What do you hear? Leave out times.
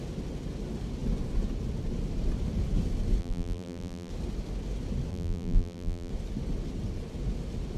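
Heavy rain hitting the roof and windshield of a Daihatsu Terios, heard from inside the cabin while driving, over a steady low rumble of engine and tyres on the wet road.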